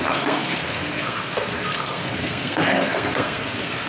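Kothimbir vadi fritters deep-frying in hot oil with a steady sizzle. A slotted metal spoon turns them in the pan, knocking briefly against it about half a second in and again near three seconds.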